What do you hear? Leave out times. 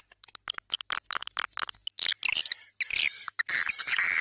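Swiftlet lure sound track (a 'tarik senja' dusk call for drawing swiftlets into a nest house): dense, continuous twittering chirps and rapid chattering trills from many overlapping swiftlet calls.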